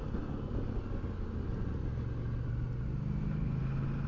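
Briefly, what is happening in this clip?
Motorcycle engine running on the move, its pitch climbing several times as it accelerates and dropping back between climbs, over a steady rush of noise.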